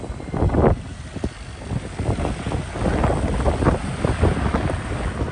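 Wind buffeting the microphone in irregular gusts over a low rumble, with one strong gust about half a second in and more frequent ones from about two and a half seconds in.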